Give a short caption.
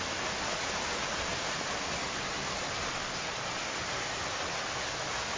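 Waterfall pouring, a loud, steady rush of falling water.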